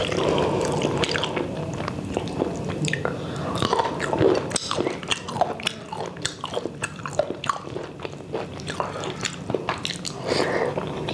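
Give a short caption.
Close-miked mouth sounds of a person chewing rice and chicken curry eaten by hand, with many small clicks throughout.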